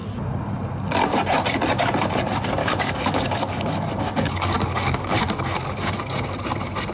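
A cabbage being shredded on a plastic mandoline-style slicer over a storage container: rapid, repeated rasping strokes of the cabbage across the blade, starting about a second in.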